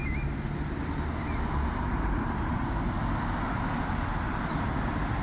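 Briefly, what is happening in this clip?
Road traffic: cars passing on a nearby road, a steady rush that slowly grows louder.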